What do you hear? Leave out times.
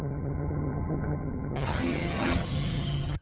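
Dirt bike engine running over a low rumble.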